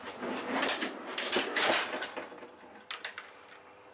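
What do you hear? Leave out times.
Telescopic metal drawer slides of a homemade fridge slide being pulled out and pushed back in several times, each rolling run ending in sharp metallic clacks.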